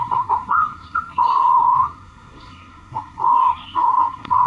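Airedale Terrier puppy whining: a quick run of short high whimpers, then longer wavering whines at the same pitch. The puppy is nervous at being set up on a table.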